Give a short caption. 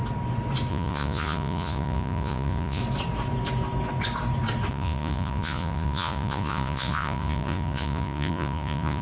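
Close-miked chewing of a crispy battered fried shrimp: irregular small crunches and wet mouth clicks, with finger licking, over a faint steady hum.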